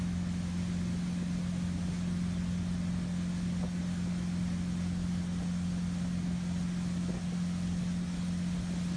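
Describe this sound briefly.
Motorboat engine running steadily at one constant pitch while towing a water skier, with the hiss of the churning wake beneath it.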